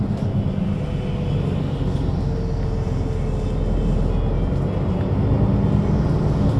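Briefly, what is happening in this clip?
Mercedes-Benz O 530 G Citaro G articulated bus heard from inside the passenger cabin: its diesel engine and ZF automatic gearbox running under way, the pitch rising and falling several times as the bus accelerates and eases off.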